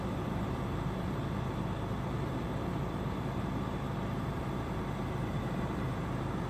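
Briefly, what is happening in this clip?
Detroit Series 60 six-cylinder diesel of a Freightliner Columbia truck running steadily as a truck-mounted Hiab knuckleboom crane is worked, with a steady drone.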